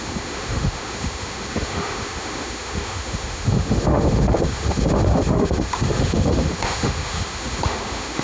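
Wind buffeting the microphone, with a loud gust of low rumbling from about halfway through to near the end. A few sharp taps of a tennis ball being bounced on a hard court before a serve.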